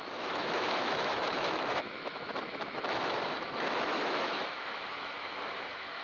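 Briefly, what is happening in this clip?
Snowmobile engines running under way, picked up by a helmet-mounted camera.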